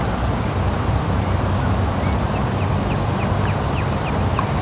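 A distant bird calls a quick string of about a dozen short, faint chirping notes over a steady low outdoor rumble.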